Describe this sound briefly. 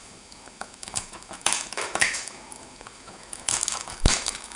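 Irregular sharp clicks, snaps and short scrapes of a tool prying and chipping shattered back glass off an iPhone 13, with the plastic film over the glass crinkling.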